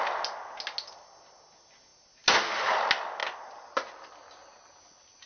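A 9mm Rost Martin RM1C handgun fired once, about two seconds in, the shot ringing out and dying away over about a second. The tail of an earlier shot fades at the start, and several fainter sharp clicks are scattered around the shot.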